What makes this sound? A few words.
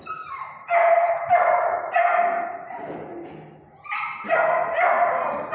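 dog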